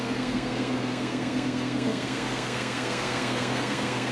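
A motorboat's engine running steadily at cruising speed, an even drone over a constant rush of wind and water.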